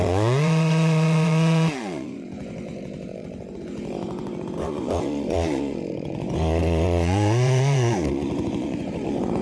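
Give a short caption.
Stihl chainsaw cutting a face notch into a large tree trunk.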